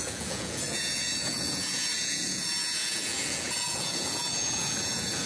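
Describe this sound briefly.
Freight train of covered hopper cars rolling past close by: a steady rumble of steel wheels on rail, with thin high wheel squeal and occasional clicks as the trucks pass over the rail joints.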